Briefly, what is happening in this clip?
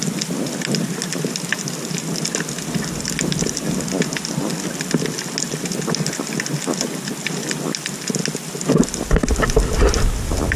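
Underwater sound at a coral reef, heard through a snorkeler's camera: a steady crackle of small clicks.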